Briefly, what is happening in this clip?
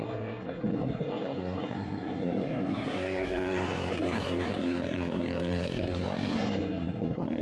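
Kawasaki dual-sport motorcycle engine revving up and down as the bike rides around, its pitch rising and falling through the gears.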